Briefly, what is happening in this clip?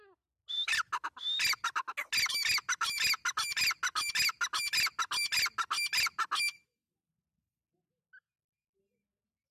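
Caged grey francolin (teetar) calling.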